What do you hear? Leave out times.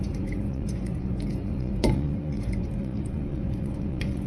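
A metal spoon stirring oats and milk in a glass bowl.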